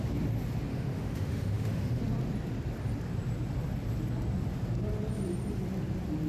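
Busy city street traffic: a steady low rumble of cars and buses running past.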